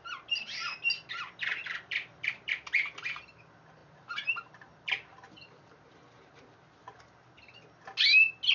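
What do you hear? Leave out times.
Domestic canary singing in phrases: fast trills of evenly repeated notes alternating with varied warbling, with short breaks between phrases.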